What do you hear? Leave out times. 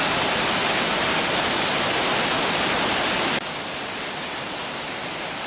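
Gastein waterfall in Bad Gastein rushing, a steady loud rush of falling water.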